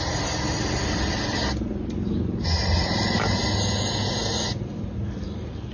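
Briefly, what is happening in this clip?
Aerosol carburetor cleaner sprayed through a thin straw into a carburetor float bowl, in three long hissing bursts with short breaks between them, flushing old corrosion out of the bowl.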